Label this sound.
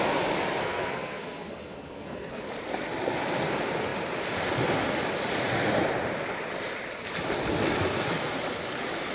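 sea waves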